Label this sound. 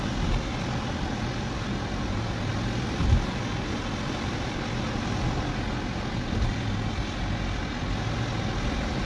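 car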